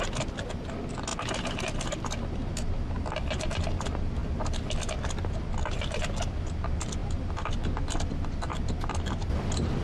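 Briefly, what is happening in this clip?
Small hex driver turning the beadlock ring screws on a steel 1.9-inch RC crawler wheel: faint, irregular clicking and scratching in short bursts.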